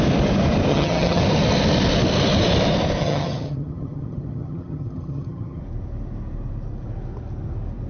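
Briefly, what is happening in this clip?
Pilatus PC-12 NG single turboprop engine and propeller running loud and steady on the ground.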